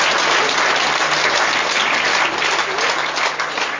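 Concert-hall audience applauding, dense clapping that slowly fades toward the end.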